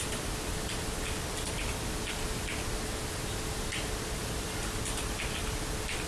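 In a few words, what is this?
mechanical keyboard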